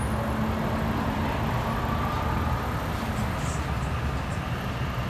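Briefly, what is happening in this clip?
Steady rumble of street traffic.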